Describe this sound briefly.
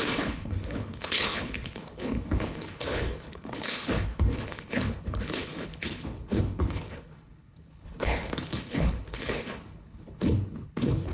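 Hands squeezing, folding and pressing a large soft slime, with sticky clicking and crackly popping in bursts, broken by short pauses.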